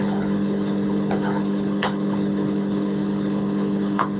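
A steady appliance hum with several pitched tones, with a few light clicks of a steel ladle against the wok while stirring.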